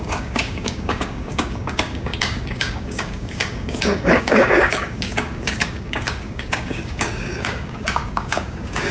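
A dog's claws clicking on a hardwood floor as it shifts about on its feet: a quiet, irregular run of sharp taps. There is a short breathy sound about three and a half to four and a half seconds in.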